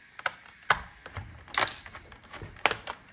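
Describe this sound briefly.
Precision screwdriver backing the bottom-case screws out of a laptop: an irregular string of small clicks and taps of the bit on the screws and case.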